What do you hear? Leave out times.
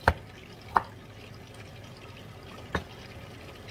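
Chef's knife cutting fresh ginger on a bamboo cutting board.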